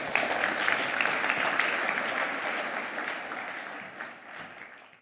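Audience applauding, with many hands clapping. The applause starts right away, tapers off gradually and cuts off abruptly a little over five seconds in.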